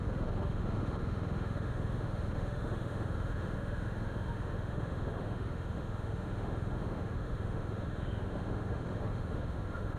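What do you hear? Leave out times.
Bajaj Pulsar 220F's single-cylinder engine running steadily at a cruise of about 40 km/h, with wind and road noise, heard from the rider's position on the moving bike.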